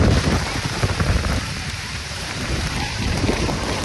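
Storm rain hissing steadily while gusts of wind buffet the microphone in an irregular low rumble. The gusts are strongest at the start, ease off about two seconds in, then build again.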